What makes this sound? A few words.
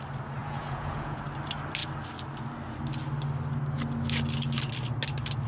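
ice axe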